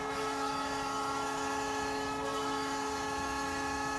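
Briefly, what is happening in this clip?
Arena goal horn sounding one long, steady blast of several tones together, a train-style horn signalling a goal.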